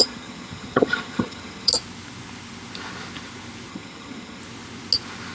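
Computer mouse clicking over near silence: about five short, sharp clicks spaced irregularly, the clearest about one and a half seconds in.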